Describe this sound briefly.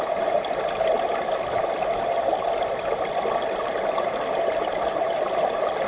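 Steady, muffled rush of flowing river current heard underwater in a shallow side channel.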